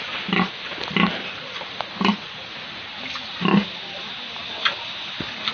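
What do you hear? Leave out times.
Breeding sows grunting.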